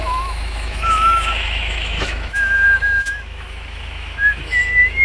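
A man whistling a run of short held notes, each a little higher than the last, over a steady low rumble.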